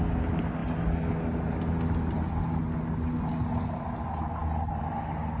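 A motor running steadily: a low rumble with a steady hum, and a higher whine that rises and holds through the second half.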